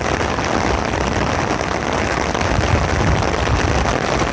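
Steady rain falling, with many small drops ticking on the umbrella fabric overhead.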